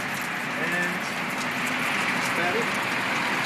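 Water from a drip irrigation line spraying and splashing down a stack of garden-wall modules: a steady hiss with fine ticks of falling drops.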